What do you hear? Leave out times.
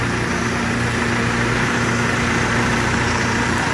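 Telehandler's diesel engine running steadily as its boom lifts a pallet load.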